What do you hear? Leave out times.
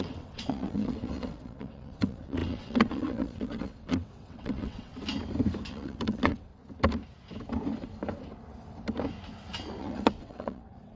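Sewer inspection camera's push cable being pulled back out of the line.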